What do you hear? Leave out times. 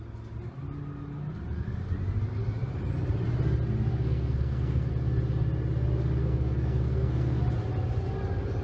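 Inside a New Flyer D40LF diesel bus: steady engine and road noise while cruising.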